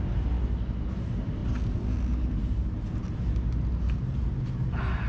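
Steady low rumble of outdoor background noise, with a brief hiss just before the end.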